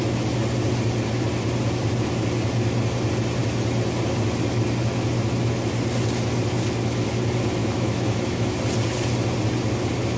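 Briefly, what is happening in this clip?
Vehicle engine idling steadily, a low even hum, with a few faint clicks over it.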